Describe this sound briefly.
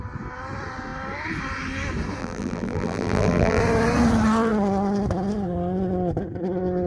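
Rally car going past at speed.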